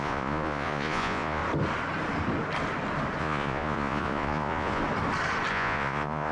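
Steady ice rink ambience with a few sharp knocks, the loudest about one and a half seconds in.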